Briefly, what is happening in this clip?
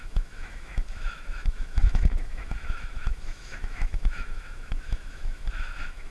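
Bicycle on 700x32 tyres rolling fast over a paved path.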